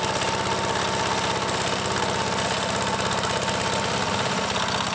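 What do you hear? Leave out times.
Single-cylinder 8 hp diesel walk-behind tractor running steadily under load while its rotary tiller works the soil.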